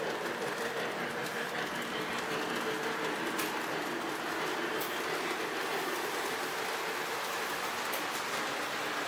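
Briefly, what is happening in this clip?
Model electric train running around its track, a steady rattling whir of wheels and motor.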